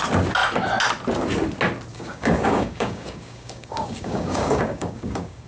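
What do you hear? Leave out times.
Old electrical cable being pulled out through wooden ceiling joists: irregular rustling, scraping and light knocks.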